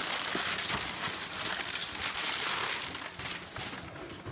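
Brown perforated kraft packing paper crumpling and rustling loudly as it is pulled out of a cardboard box, dying down near the end.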